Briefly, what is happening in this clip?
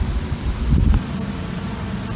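Insect chorus: a steady, high-pitched trill, over a low rumble.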